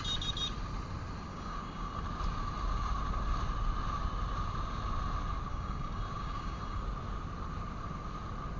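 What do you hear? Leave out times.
Steady engine and road rumble from a vehicle driving through town traffic.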